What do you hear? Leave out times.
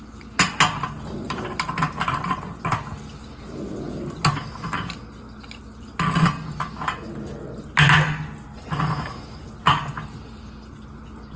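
Irregular metallic clinks and taps of a hand tool and hands working on a brass tee fitting on copper water-heater piping. About a dozen sharp knocks come at uneven gaps.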